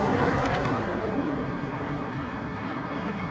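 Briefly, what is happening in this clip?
Steady road traffic noise.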